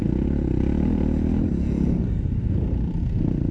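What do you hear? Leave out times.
Honda 450 motocross bike's single-cylinder four-stroke engine running hard around the track, its pitch rising and falling over and over with throttle and gear changes, heard from the bike's onboard camera.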